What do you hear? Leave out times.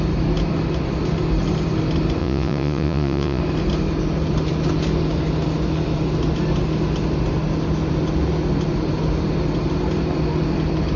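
Steady cabin noise of an Airbus A321 taxiing, its jet engines at idle thrust, heard from inside the passenger cabin as an even drone with a low steady hum.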